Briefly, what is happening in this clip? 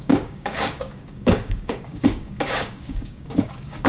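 Trading-card boxes and foil packs being handled and opened by hand: an irregular run of sharp crinkles, rips and taps of cardboard and wrapper, over a low steady hum.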